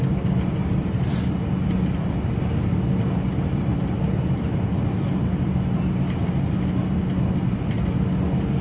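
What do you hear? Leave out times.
Minuetto diesel multiple unit running at steady speed, heard inside the passenger cabin: a steady low engine drone mixed with the rumble of the wheels on the rails.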